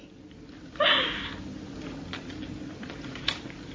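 A bite into a fried chicken sandwich about a second in, a short crunchy burst, then quiet chewing with a few faint mouth clicks.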